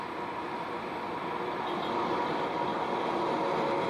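Deutsche Bahn ICE high-speed train approaching slowly, power car leading: steady running noise with a fixed hum that grows gradually louder as it comes near.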